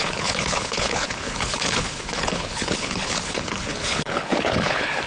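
Skiers skinning uphill on packed snow: skis with climbing skins shuffling over the snow, with irregular crunches and clicks from ski-pole tips and skis on the trail.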